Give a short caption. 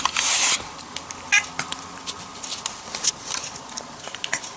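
Domestic cat crying in short meows.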